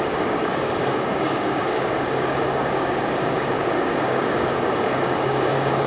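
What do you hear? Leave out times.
Steady wash of gentle Gulf of Mexico surf, with a faint hum now and then.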